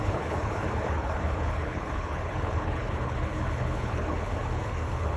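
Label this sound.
background rumble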